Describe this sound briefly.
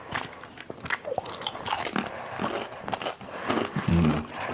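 Close-miked eating of crispy fried chicken: chewing and biting with many sharp, irregular crunches and crackles of the fried crust.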